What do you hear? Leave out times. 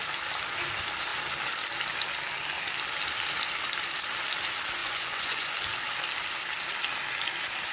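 Marinated chicken legs shallow-frying in hot oil in a pan.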